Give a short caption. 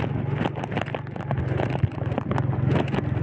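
Old Yamaha Vega motorcycle's small single-cylinder engine running steadily at low revs on a rocky road, with frequent knocks and rattles from the stones under the wheels.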